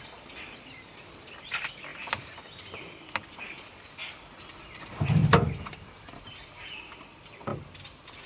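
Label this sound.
birds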